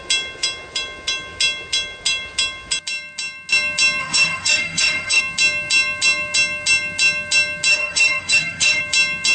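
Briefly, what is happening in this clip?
Passenger coaches rolling past, their wheels clicking over the rail joints.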